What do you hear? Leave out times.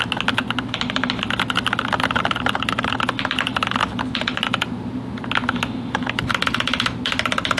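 Fast typing on a GMMK Pro mechanical keyboard with lubed Durock L7 linear switches and GPBT keycaps.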